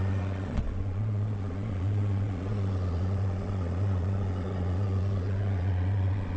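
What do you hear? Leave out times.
Massey Ferguson 6180 tractor's straight-piped engine running steadily under mowing load, a strong low hum.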